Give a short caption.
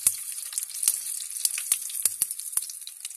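Battered green tomato slices deep-frying in hot oil.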